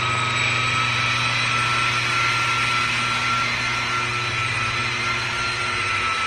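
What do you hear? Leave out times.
Electric car polisher with a foam buffing pad running steadily on a car's paint: a constant high whine over a low hum, unchanging in pitch.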